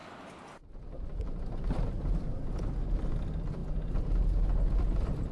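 A vehicle driving along a rough dirt track: a loud, low, steady rumble with scattered knocks and rattles that starts abruptly about half a second in, after a quieter stretch.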